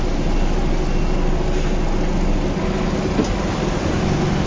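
Diesel engine of a 2022 DAF XF 480 truck, a PACCAR MX-13, running steadily at low speed, heard from inside the cab as a low, even hum.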